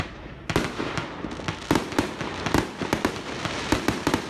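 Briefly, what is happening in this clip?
Fireworks display.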